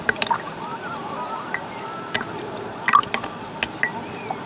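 Shallow seawater sloshing and dripping right at the camera, with small bubbly plinks and scattered sharp clicks over a steady wash; a louder cluster of clicks comes a little under three seconds in.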